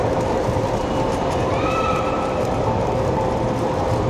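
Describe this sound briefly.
Rapid clicking and rattling of a 5x5 speedcube being turned fast, over a steady background din of a crowded hall.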